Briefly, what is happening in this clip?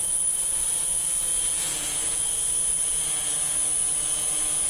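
Large hexacopter drone (DJI S900) flying and hovering, its motors and propellers making a loud steady hum of several pitches that slowly waver as it moves.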